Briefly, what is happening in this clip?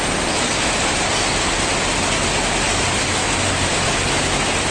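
Heavy tropical downpour: a steady roar of rain pouring onto clay tile roofs and trees.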